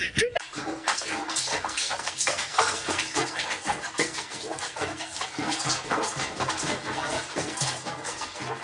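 Water splashing and running in a small plastic tub, dense and irregular from about half a second in.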